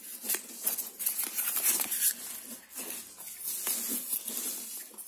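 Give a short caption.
Irregular clicks, crinkles and clinks as a perfume box and its bottle are handled and unpacked.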